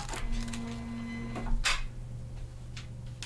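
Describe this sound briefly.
Foil trading-card pack wrapper crinkling as it is handled and torn open by hand.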